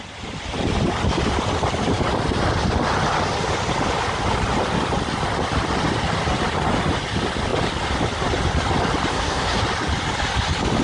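Rushing wind and water noise with wind buffeting the microphone: a rough, uneven roar heavy in the low end, with no steady tones.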